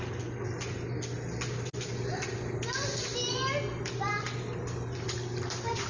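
Indoor swimming pool ambience: a steady hum with water noise and scattered splashes, and children's voices calling out in the middle.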